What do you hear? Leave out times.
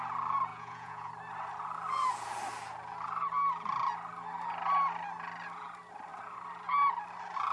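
A large flock of sandhill cranes calling together, a dense chorus of many overlapping calls with several louder individual calls standing out.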